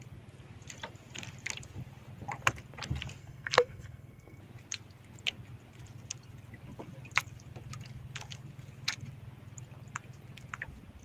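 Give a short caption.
Fishing handline being hauled in hand over hand: irregular light clicks and rustles of line and hands, over a steady low hum.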